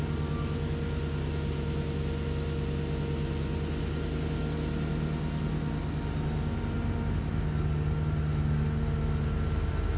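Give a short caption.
Trackless MT6 sidewalk tractor running.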